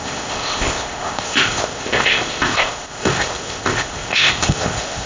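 Footsteps and handling of a wooden interior door as it is pushed open, heard as a string of irregular knocks and taps, the sharpest near the end.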